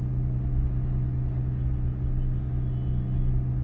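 Steady low hum with evenly spaced overtones, unchanging throughout, with no speech over it.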